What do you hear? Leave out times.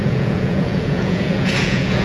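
Indoor ice rink during hockey play: a steady low rumble fills the arena.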